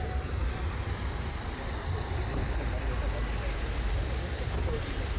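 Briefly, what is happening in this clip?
Busy car park: cars running and moving.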